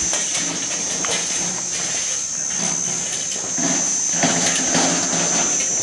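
Several people talking indistinctly in the open, their voices coming and going, over a steady high-pitched drone.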